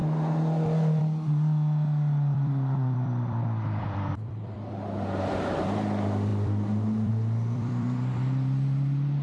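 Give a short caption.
Historic competition cars driving past one at a time on a winding road, each engine note rising as the car accelerates and falling away as it goes by. The sound jumps abruptly from one car to the next a few times.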